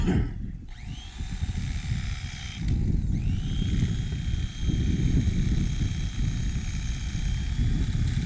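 Mister Twister 120-volt electric fillet knife running as it cuts through a channel catfish. Its motor whines up to speed about half a second in, drops out briefly around two and a half seconds in and spins up again, then runs steadily until it stops near the end. A loud low rumble lies underneath throughout.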